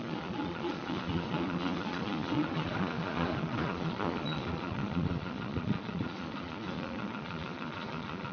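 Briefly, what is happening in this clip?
Small narrow-gauge steam locomotive moving slowly, with steam hissing and a fast rhythmic clicking and clanking.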